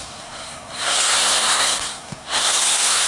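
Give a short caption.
Dry autumn leaves rustling and crunching as a small dog leaps and burrows through a leaf pile. The sound comes in repeated bursts with short lulls between.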